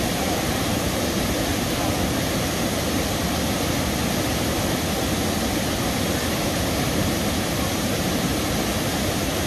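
Whitewater rapid pouring over a rock ledge: a steady, dense rush of water that holds at one level throughout.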